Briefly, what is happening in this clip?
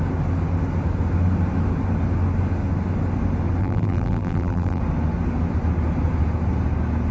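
A car's steady road and engine noise heard from inside the cabin while driving through a road tunnel: an even low rumble with a constant low hum under it.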